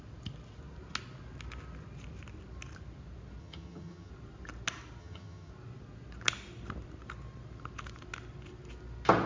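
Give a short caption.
A few sharp clicks and taps as a small bottle and its cap are handled.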